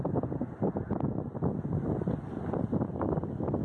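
Wind buffeting the microphone in uneven gusts, a rumbling noise with many irregular thumps.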